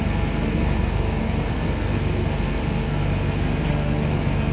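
A nearby engine idling steadily, its low even firing pulse unchanged throughout, over a steady hiss of wind.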